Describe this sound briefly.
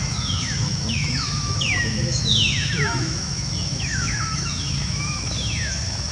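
Outdoor daytime ambience.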